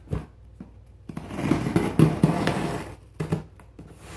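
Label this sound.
scissors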